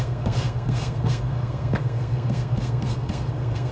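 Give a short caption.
Ink blending brush rubbing over a paper stencil and cardstock in quick, repeated short strokes, with a steady low hum underneath and a few light clicks.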